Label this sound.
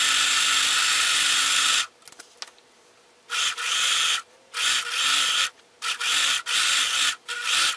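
serger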